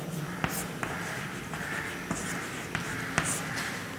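Chalk writing on a blackboard: faint taps and short scratches, about half a dozen strokes, as a word is written.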